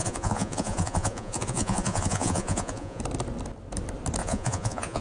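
Typing on a computer keyboard: quick, irregular key clicks, with a short pause a little past the middle.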